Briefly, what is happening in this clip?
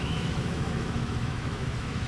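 Low, steady rumble of a motor vehicle engine running close by in street traffic, slowly fading.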